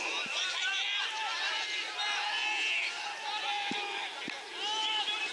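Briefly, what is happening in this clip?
Australian rules footballers calling and shouting to each other across an open ground, unintelligible at a distance.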